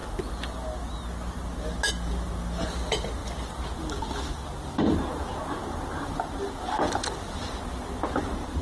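Long-handled brush knocking and clattering as a springer spaniel carries and shakes it: about five separate sharp knocks, the loudest about two and five seconds in.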